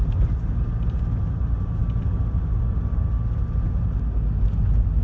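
Toyota HiAce minibus driving, its engine and road noise a steady low rumble heard from inside the cabin. A faint high whine comes and goes in the middle.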